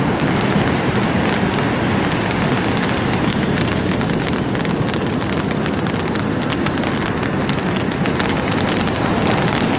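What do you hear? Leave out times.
Steady roar of breaking surf and rushing whitewater, with a fine crackling fizz of foam running through it.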